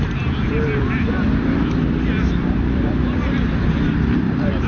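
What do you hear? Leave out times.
Steady low rumble of nearby road traffic.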